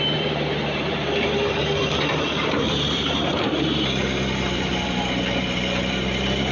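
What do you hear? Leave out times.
Heavy diesel machinery running steadily, its engine pitch shifting a little now and then, with several sharp metallic clanks and knocks over the top.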